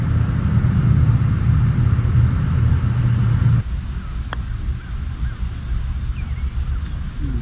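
Outdoor ambience: a steady low rumble for about four seconds that cuts off abruptly, followed by a quieter background with birds calling and one sharp click about four and a half seconds in.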